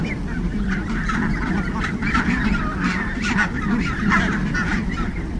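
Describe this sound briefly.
A flock of Canada geese honking, many short calls overlapping one after another.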